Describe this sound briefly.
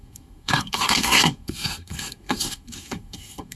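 Hands handling a 3D-printed plastic rekeying kit and the metal Altoids tin it packs into: scattered clicks, taps and scrapes as the plastic trays are lifted out and set down.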